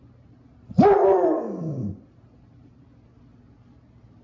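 Clumber Spaniel giving one drawn-out bark that falls in pitch, starting about a second in and lasting about a second.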